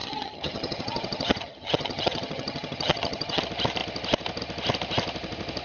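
Airsoft rifles firing full-auto: a fast, even mechanical clatter that runs almost without a break, with a few sharper cracks standing out through it.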